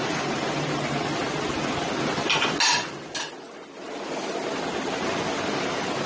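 Metal kitchen utensils clinking three times against cookware about two and a half seconds in, the middle clink the loudest, over a steady hiss.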